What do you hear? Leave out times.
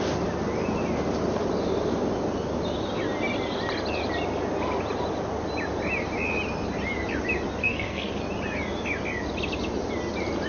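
Small birds chirping in many short, quick calls over a steady background of low outdoor noise.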